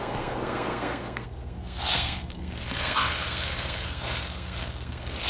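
Kitchen handling noises: rustling and hissing that swells twice, about one and a half seconds in and near the end, over a faint steady low hum.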